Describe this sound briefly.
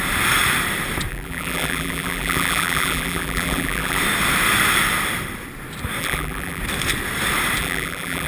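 Skis carving turns through powder snow.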